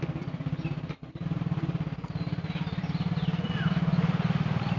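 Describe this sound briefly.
A motor vehicle's engine passing by.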